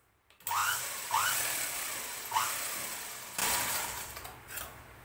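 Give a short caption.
Sewing machine running in two short bursts of stitching.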